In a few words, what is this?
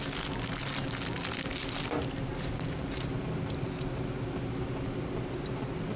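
plastic bag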